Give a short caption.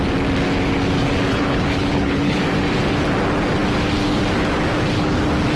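Yamaha R1 sportbike's inline-four engine, fitted with a full Yoshimura exhaust, running at high speed under heavy wind noise.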